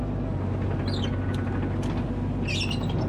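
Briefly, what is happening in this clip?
Mini excavator's diesel engine running steadily with a hydraulic whine while the bucket digs clay, with scraping and grating at intervals and a few sharp clanks.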